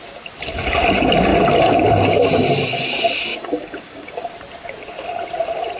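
Scuba exhaust bubbles underwater: a burst of bubbling from a diver's exhalation through a regulator, lasting about three seconds and cutting off suddenly.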